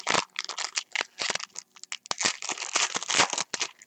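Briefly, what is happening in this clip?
A few faint clicks.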